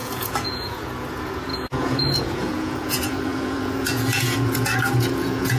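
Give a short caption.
Kitchen cooking sounds: pots and utensils clinking.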